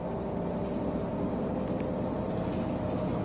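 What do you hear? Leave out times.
Mercedes-Benz O530G Citaro articulated bus heard from inside on the move.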